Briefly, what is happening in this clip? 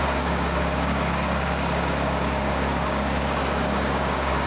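Antique car driving at road speed, heard from inside its cabin: a steady engine drone under road and wind noise.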